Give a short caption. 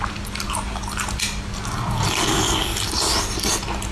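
Close-miked chewing and biting of cooked octopus.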